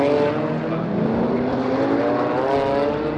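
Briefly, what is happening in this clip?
GT4 race cars running hard, several engine notes overlapping and rising and falling in pitch as they rev and pass.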